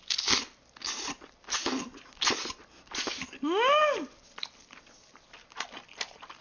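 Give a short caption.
Close-miked chewing and biting of a giant omelette-wrapped roll, with many short crunchy and wet mouth sounds. Three short hummed 'mmm' sounds rise and fall in pitch.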